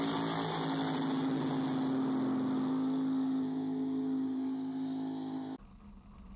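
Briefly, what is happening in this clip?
Supercharged mud-racing engine at full throttle through a mud pit: it revs up and holds a steady high pitch, the sound cuts to a more muffled recording.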